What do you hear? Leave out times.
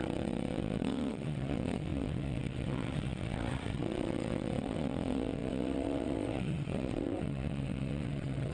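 Motocross bike engine revving hard at race pace, its pitch climbing and dropping again and again as the throttle opens and closes through the gears.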